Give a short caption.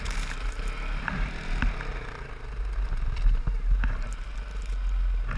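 Dirt bike engine running as it rides through snow, under a heavy steady rumble of wind on the helmet-mounted microphone.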